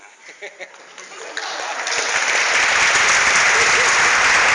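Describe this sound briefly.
An audience in a large hall applauding.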